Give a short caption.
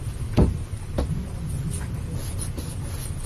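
Soft handling of paper and cardstock on a glass craft mat: light rubbing and pressing as a glued paper strip is smoothed down by hand.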